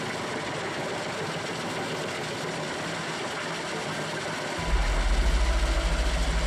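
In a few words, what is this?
wood chipper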